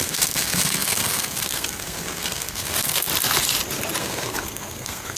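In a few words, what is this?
leaf litter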